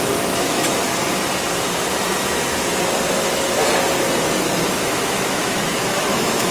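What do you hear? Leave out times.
Colton single-arm sigma-blade mixer's electric drive and gearing running steadily: an even mechanical whirr with a faint hum.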